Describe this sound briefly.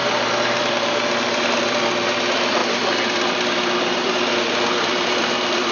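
Microgreen harvesting machine running.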